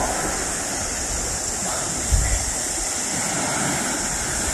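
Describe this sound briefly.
Small waves washing on a sandy beach, a steady hiss, with wind now and then buffeting the microphone.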